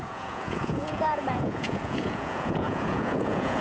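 Wind rumbling on the microphone over road traffic noise, with a brief faint voice about a second in.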